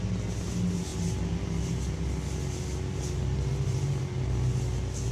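Low rumble of a motor vehicle engine running, swelling a little around three and a half to four and a half seconds in, over the steady rush of creek water.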